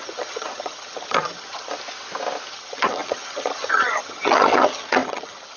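A few separate knocks and clatters of hard gear being handled and set down on wooden dock planks from an inflatable dinghy, including a hard plastic case; the loudest cluster comes about four and a half seconds in.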